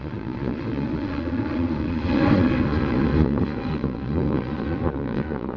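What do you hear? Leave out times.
Jet engines of a Boeing 777-200F freighter, twin GE90 turbofans at climb power, as the aircraft climbs past.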